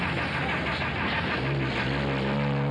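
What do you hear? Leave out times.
Dense road traffic noise: car and truck engines running together.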